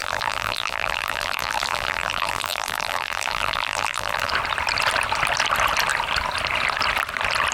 Lihuania, Utena, man-made waterfall(hydrophone recording)
heres artificial waterfall near man made dam...hydrophone at 1 meter depth